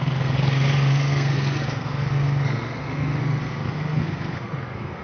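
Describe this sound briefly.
A motor vehicle engine running with a steady low hum over street noise.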